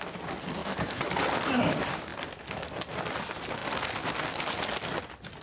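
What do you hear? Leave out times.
Brown paper wrapping of a large parcel being torn open and crumpled by hand.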